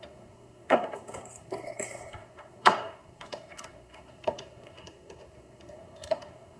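Small metallic clicks and clinks from handling a screwdriver and the metal parts at the needle clamp of a Janome 2212 sewing machine: a short clatter, one sharp loud click about two and a half seconds in, then a few lighter taps.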